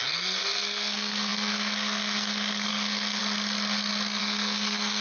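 Electric mouse sander switched on, its motor spinning up within a fraction of a second to a steady hum with hiss. It runs evenly while its pad sands the edge of a balsa wood dragster body.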